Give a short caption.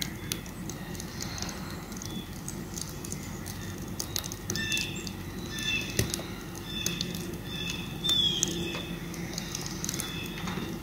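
Near-quiet winter outdoors with faint, scattered short chirps of small birds, and a few soft scuffs.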